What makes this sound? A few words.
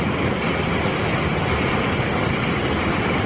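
weir water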